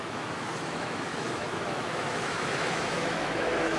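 Steady rushing outdoor noise of wind and road traffic, growing slightly louder near the end.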